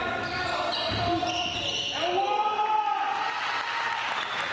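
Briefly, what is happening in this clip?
Live basketball game in a reverberant gym: a basketball being dribbled on the hardwood floor, sneakers squeaking and players' voices calling out, all mixed together.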